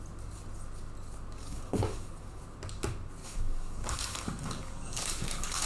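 Trading-card pack wrappers being torn open and crinkled, with a couple of light taps in the middle. The crinkling starts a little past halfway and grows louder near the end.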